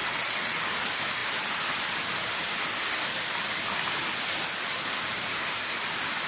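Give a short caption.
Waterfall pouring down a rock face into a shallow pool: a steady rushing hiss of falling water.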